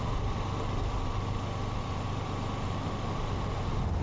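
Motorcycle engine running at low, steady revs while riding slowly in city traffic, with road and wind noise.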